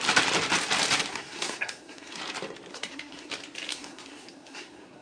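Plastic bag of baby carrots crinkling as the carrots are emptied from it, dense for about the first two seconds, then thinning to faint rustles and light clicks.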